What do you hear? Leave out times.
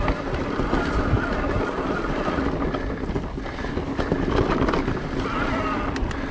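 Wind rushing over the microphone, mixed with tyre and rattle noise from an electric mountain bike riding a dirt singletrack.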